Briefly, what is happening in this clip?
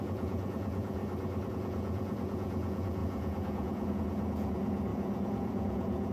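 Hydraulic press running with a steady machine drone.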